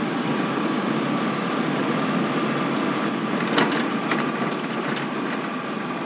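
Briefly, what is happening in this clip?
Off-road utility vehicle driving over a rough dirt track: steady engine noise with body rattle and scattered sharp knocks.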